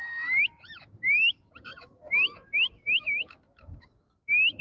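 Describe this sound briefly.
Indian ringneck parakeet whistling: a string of short, rising whistled calls in quick succession.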